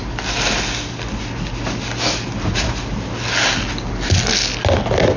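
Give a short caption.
Granulated tapioca flour shaken from a plastic container onto a plate with a soft, dry hiss.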